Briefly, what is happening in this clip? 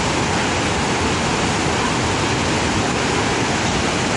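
Rushing mountain stream: a steady, even rush of white water.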